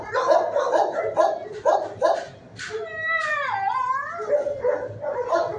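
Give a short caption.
Shelter dogs barking almost without pause.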